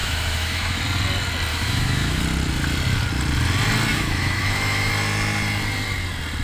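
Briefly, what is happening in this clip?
Hero Xpulse 200 single-cylinder motorcycle engine running under throttle.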